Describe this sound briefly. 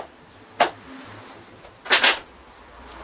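Wooden dowel pegs being pushed into the holes of wooden bar-clamp bars: about a dozen light, irregular wood-on-wood clicks and knocks.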